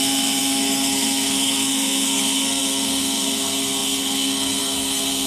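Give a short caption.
Transmission pressure-control (T.P.C.) test bench running with an automatic transmission mounted, during a hydraulic pressure test.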